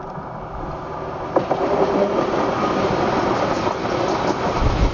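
Kotoden Shido Line electric commuter train approaching and passing close by. The noise builds steadily, then its wheels clack over rail joints with a sharp click about one and a half seconds in and a busy run of clicks and rushing after it. A deep rumble comes in near the end as the cars go past.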